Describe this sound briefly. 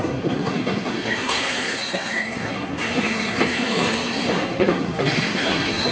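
Loaded covered hopper cars of a freight grain train rolling past over the grade crossing, with the wheels clacking over the rail joints and squealing in a high pitch.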